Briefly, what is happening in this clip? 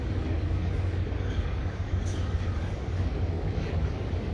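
Diesel-electric freight locomotives, among them a GE AC44i, rolling slowly past close by: a heavy, steady engine drone, with a few sharp clicks from wheels over the rail.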